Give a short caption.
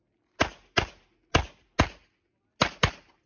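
Six 9mm pistol shots from a CZ Shadow 2 fired in pairs, each with a short ringing echo.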